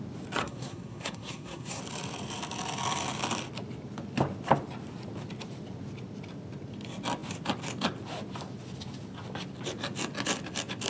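Safety knife cutting and scraping along a hardcover book's binding to free the pages from the spine: a rasping of blade on paper and glue with scattered sharp ticks, densest about one and a half to three and a half seconds in.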